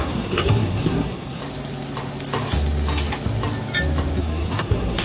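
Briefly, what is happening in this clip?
Cicadas frying in hot canola oil in a frying pan, sizzling steadily as they are cooked until crunchy.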